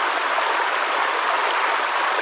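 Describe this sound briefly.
Small woodland stream splashing steadily over rocks and a low cascade, an even, unchanging sound of running water.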